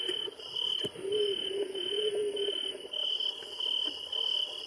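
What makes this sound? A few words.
cricket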